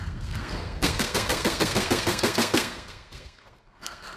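HPA (compressed-air) airsoft gun firing a rapid string of shots, starting about a second in and lasting just under two seconds.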